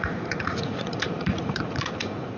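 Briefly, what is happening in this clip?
Computer keyboard being typed on: irregular, separate keystrokes, a dozen or more.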